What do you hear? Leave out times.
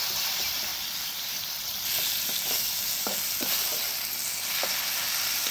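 Cut okra frying in hot oil in a kadai, sizzling steadily, while a spatula stirs it with light scrapes and knocks against the pan.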